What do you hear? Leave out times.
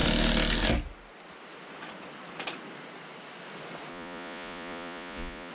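Cordless drill driving screws into a window frame: a couple of short trigger taps.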